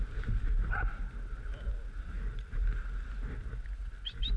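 Dog sled running along a packed-snow trail behind a team of sled dogs: a steady rumble and rattle from the runners and sled frame, with a brief sharp sound about half a second in. Near the end comes a quick run of five or so short, high chirps.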